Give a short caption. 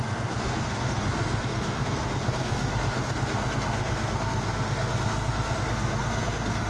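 Praga V3S truck's air-cooled six-cylinder diesel engine running steadily while the truck drives, heard from inside the cab with a constant low hum.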